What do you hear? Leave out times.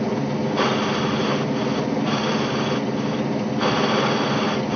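Atlas 10-inch metal lathe running with a steady hum while a lathe tool turns the nose taper on a 3C collet blank.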